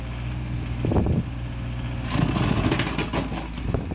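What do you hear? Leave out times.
Mini excavator engine running steadily while its steel 4-in-1 bucket is dragged through mud on concrete.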